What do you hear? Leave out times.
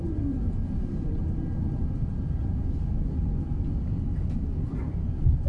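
Steady low cabin rumble of an Airbus A380 on approach, airflow and its Rolls-Royce Trent 900 engines heard from a window seat.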